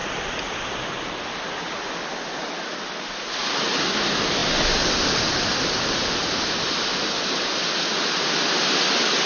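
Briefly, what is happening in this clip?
Ocean surf.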